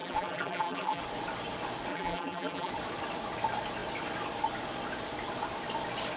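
Aquarium filter water trickling steadily, with faint scattered drips and small ticks.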